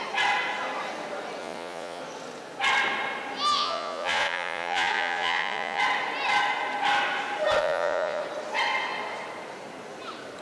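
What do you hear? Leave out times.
A dog barking repeatedly in volleys of short, sharp barks, over twenty in all.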